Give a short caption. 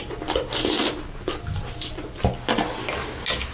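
Close-up sounds of a person chewing seafood.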